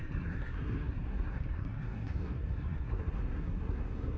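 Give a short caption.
Maxi-scooter engine pulling away and accelerating.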